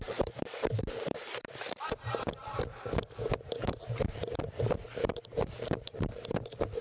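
Running footsteps on a hard station floor, heard close on a body-worn camera that jolts with each stride: a quick, regular series of sharp thuds several times a second.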